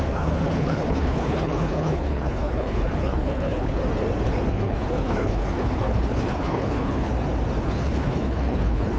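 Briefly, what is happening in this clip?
Steady road traffic rumble, mixed with the chatter of passing pedestrians.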